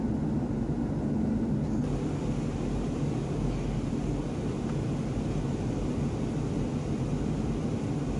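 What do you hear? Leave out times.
Cabin noise of a Boeing 737-700 jetliner in cruise.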